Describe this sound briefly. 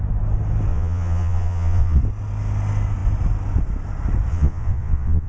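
Wind buffeting the microphone: a loud, steady low rumble with irregular gusts.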